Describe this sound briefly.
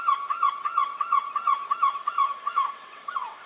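A large bird calling loudly in a series: a few single calls.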